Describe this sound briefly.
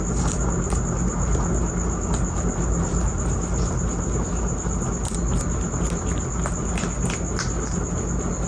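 Rabbits chewing raw green beans close to the microphone: fast, steady crunching and nibbling clicks.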